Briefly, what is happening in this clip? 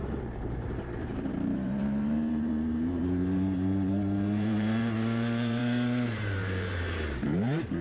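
Tuned 125 cc two-stroke Husqvarna dirt bike being ridden hard. The engine revs up and drops back again and again as the rider works the throttle and gears, with two sharp drops where the throttle snaps shut.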